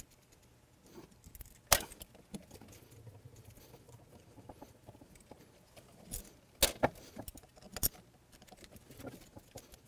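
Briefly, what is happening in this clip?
Irregular clicks, taps and clatters of hand tools and metal hose fittings being handled as hydraulic hoses are unbolted and pulled off a convertible-top pump.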